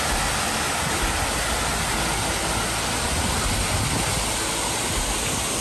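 Water rushing over a low dam spillway on a spring-fed trout stream: a loud, even rush that starts abruptly and holds steady.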